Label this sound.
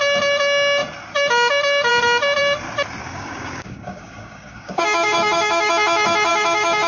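vehicle horn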